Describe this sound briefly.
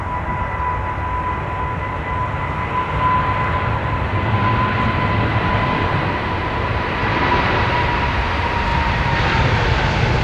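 Boeing 777-200 jet engines at take-off power: a steady high whine over a broad rumble.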